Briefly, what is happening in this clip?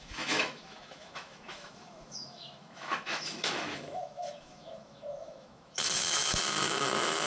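Electric arc welding on steel.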